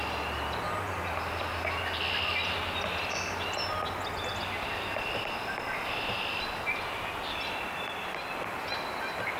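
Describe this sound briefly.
Pileated woodpecker chipping at its nest cavity.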